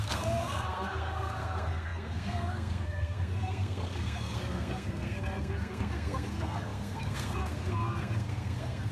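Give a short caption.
Engines of several small four-cylinder and V6 demolition derby cars running and revving in a steady drone. A crowd is shouting and cheering close by. A few sharp bangs, from cars ramming each other, cut through.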